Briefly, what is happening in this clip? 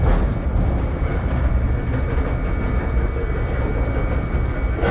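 A train running steadily along the track, with a continuous rumble of wheels on rail.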